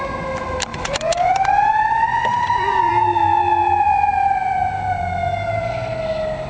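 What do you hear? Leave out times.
1994 Pierce Dash fire engine's siren wailing.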